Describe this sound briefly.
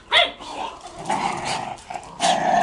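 Dogs play-fighting, growling almost without pause.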